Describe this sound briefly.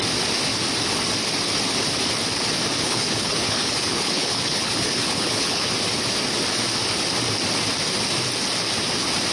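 Running water: a steady, unbroken rush that never changes in level.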